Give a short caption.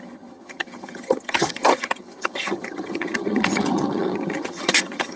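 Hand-stitching a leather seam: thread drawn through the stitch holes with short rasping pulls, the leather and fleece rustling as they are handled, and a few sharp clicks.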